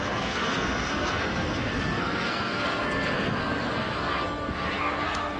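Twin jet engines of a JASDF F-15J fighter landing: a loud, steady rushing noise as it touches down and rolls along the runway with its nose held high.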